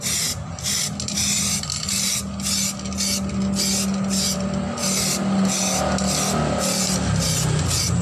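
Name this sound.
spray can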